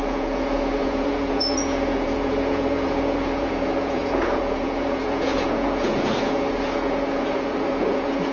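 A steady machine hum holding several fixed tones, with a few faint clicks about midway.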